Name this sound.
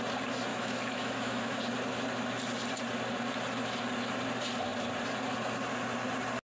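boiling water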